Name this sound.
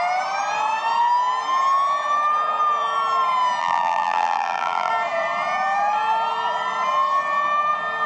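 police siren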